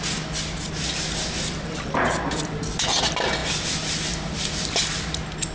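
Small metal hydraulic pump parts being scrubbed and rinsed by hand in a steel basin of soapy water: water swishing and rubbing, with a few sharp clinks of metal against metal, about four of them spread through the middle and end.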